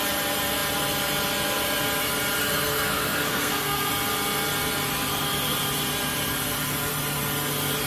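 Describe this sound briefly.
High pile loop (plush) circular knitting machine running steadily: an even mechanical noise with several steady tones and no change in pace.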